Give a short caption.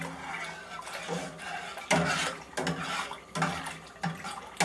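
A long-handled metal spoon stirring milk in a stainless steel pot. It makes many irregular clinks and scrapes against the pot, with the liquid swishing as yogurt starter is stirred in.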